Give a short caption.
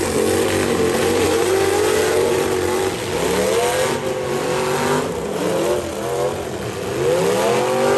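Several demolition derby cars' engines revving up and dropping back again and again as they accelerate and reverse, several at once, their pitch rising and falling in repeated sweeps.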